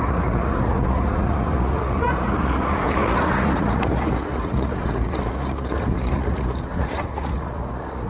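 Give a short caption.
Wind and road noise on a mountain bike's handlebar-mounted camera while riding, with motor traffic passing.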